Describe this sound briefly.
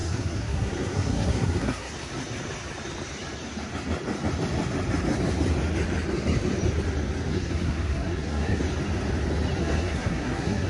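Freight train of covered hopper cars rolling past, steel wheels running on the rails.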